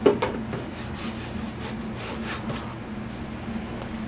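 A fingertip pressing and rubbing a masking-tape label onto a hollow plastic jug. There is one sharp tap just after the start, then a few light rubbing strokes.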